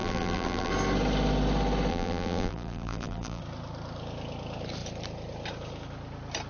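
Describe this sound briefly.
A compact loader tractor's engine running steadily.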